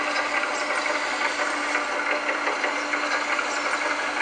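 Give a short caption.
Servonaut sound module on a 1/14 Kabolite K350 RC hydraulic excavator playing a diesel engine idle through the model's small speaker: a steady, thin hum with a fast, even rattle over it and no deep bass.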